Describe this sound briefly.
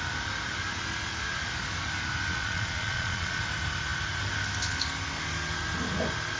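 A machine's steady drone runs throughout, with a constant hum and a high steady tone.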